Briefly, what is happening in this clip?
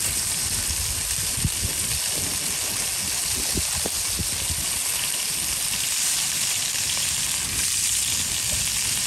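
Chunks of meat sizzling in a cast-iron skillet over a wood campfire: a steady hiss with scattered small pops.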